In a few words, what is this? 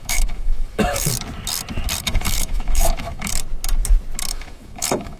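ratchet wrench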